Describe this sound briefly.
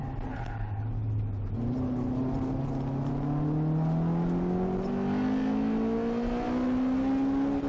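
Honda Integra Type R DC2's 1.8-litre four-cylinder VTEC engine at full effort on a circuit lap, heard from inside the cabin. The note climbs in pitch under acceleration and drops away when braking for corners, several times over, holding steady at high revs in between.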